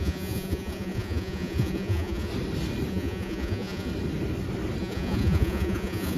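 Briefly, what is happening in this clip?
Loaded coal gondola cars of a freight train rolling past at steady speed: a continuous low rumble of steel wheels on rail, with occasional clacks.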